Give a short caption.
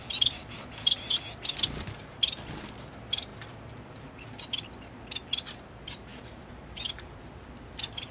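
Small caged finches calling with short, high chirps, scattered irregularly and coming in quick clusters now and then.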